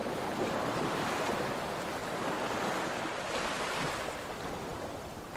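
Soft, steady wash of small waves on a beach with wind; no distinct events.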